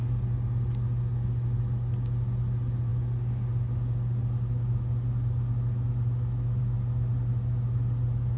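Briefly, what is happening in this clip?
Steady low mechanical or electrical hum at an even level.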